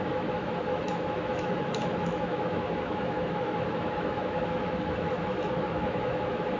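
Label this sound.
machine hum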